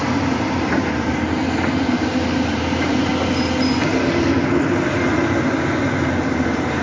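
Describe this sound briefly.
Doosan DX225LCA tracked excavator's diesel engine running steadily under load as it digs, mixed with passing motorbike engines.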